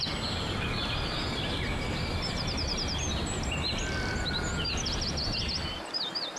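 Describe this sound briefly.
Several songbirds singing throughout: many high chirps and short, fast trills repeated again and again.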